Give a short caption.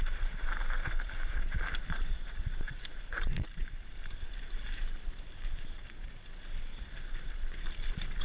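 A mountain bike descending a rough dirt trail at speed, with the rider's wind buffeting the camera microphone into a loud rumble. Frequent sharp knocks and rattles come from the bike as it hits bumps and roots, bunching up in the rougher sections.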